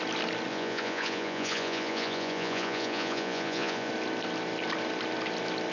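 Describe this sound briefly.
Water splashing and sloshing as a piece of shark is scrubbed by hand in a plastic tub, with scattered small splashes, over a steady motor hum.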